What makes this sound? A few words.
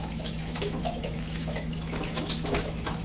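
liquid pouring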